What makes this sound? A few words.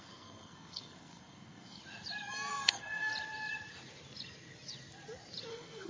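rooster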